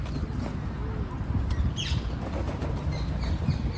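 Small birds chirping in short high calls, one falling call about halfway through and a quick run of calls near the end. Light clicks and rattles from bicycles being handled in a rack, over a low outdoor rumble.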